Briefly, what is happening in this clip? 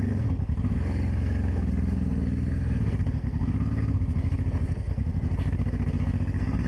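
Honda Transalp 600's V-twin engine pulling the motorcycle up a rocky dirt trail, its engine speed rising and falling several times as the throttle opens and closes.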